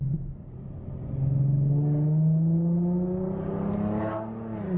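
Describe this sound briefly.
Infiniti G37's 3.7-litre V6 heard from inside the cabin while driving.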